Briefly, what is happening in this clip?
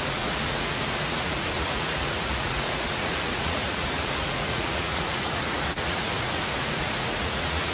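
Loud, steady rush of cascading water in a mountain stream: an even hiss with no rhythm or pauses.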